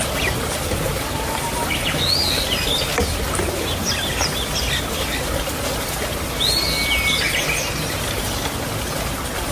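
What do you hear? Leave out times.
Small birds chirping and calling on and off over a steady low outdoor rumble.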